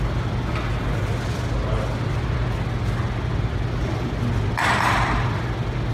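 A steady low hum of room noise, with one short, sharp hissing burst about four and a half seconds in.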